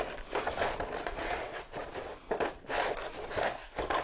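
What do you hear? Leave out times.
Large scissors cutting a sheet of drawing paper along a curve: a run of repeated snips with the paper rustling and crinkling as it is turned and handled.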